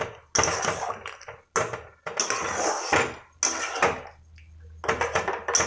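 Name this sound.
spatula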